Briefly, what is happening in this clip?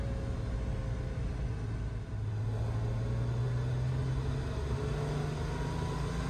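1988 Porsche 911 Turbo's turbocharged air-cooled flat-six heard from the cabin under way.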